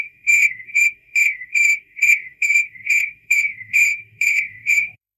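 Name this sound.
cricket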